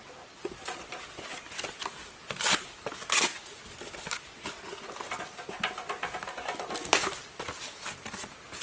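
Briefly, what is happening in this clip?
Irregular metallic clinks, knocks and scrapes from handling an old electric motor's stator and its pulled-out windings, with paper rustling as cardboard is stuffed into the housing.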